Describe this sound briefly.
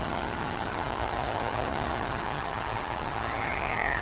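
Surf washing in on a sandy beach, a steady rush of breaking waves, with wind buffeting the microphone.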